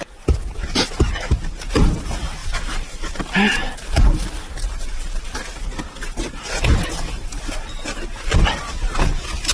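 Hatchet chopping kindling on a wooden chopping block: single sharp chops a couple of seconds apart, several in all.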